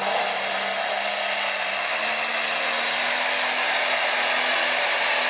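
Diesel super stock pulling tractor's engine running at full power under load, a loud dense high whine over a steady engine note that rises slowly in pitch as the tractor takes up the sled.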